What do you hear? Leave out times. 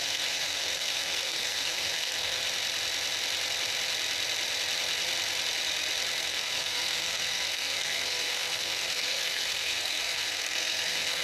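Small electric motor running at a constant speed, driving a 3D-printed plastic gearbox and driveshaft: a steady high-pitched whir with several steady tones in it.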